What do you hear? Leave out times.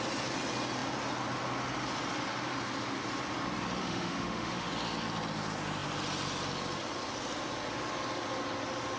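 Diesel locomotives of the Northwestern Pacific moving a long train of welded-rail cars, engines working with a steady drone and a note that shifts in pitch.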